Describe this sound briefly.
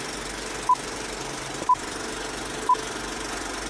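Vintage film-projector clatter running steadily under a film-leader countdown.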